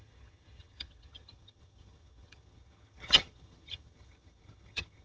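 Spinning rod and reel being handled and cast: scattered light clicks from the reel, one louder brief swish about three seconds in as the rod is swung, and a single sharp click near the end.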